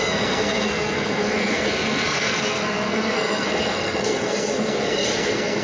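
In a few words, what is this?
passenger train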